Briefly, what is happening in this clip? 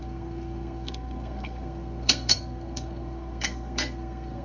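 Steady kitchen hum with a few sharp clinks of kitchenware against a stainless steel cooking pot.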